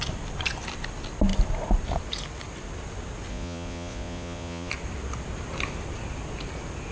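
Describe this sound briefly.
A man biting and chewing a cooked banana prawn, shell and tail included.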